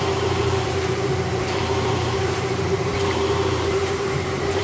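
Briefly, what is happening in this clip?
Harris Macey Omnibinder 9-pocket paper collator running: a steady motor hum with a held tone, under a rhythmic mechanical clatter of its feeders and transport.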